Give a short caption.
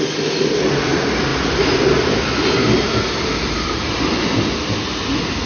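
Munich U-Bahn train slowing to a stop at an underground platform: a steady rumble of wheels on rails.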